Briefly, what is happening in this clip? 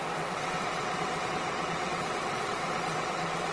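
Drilling rig's engine running steadily.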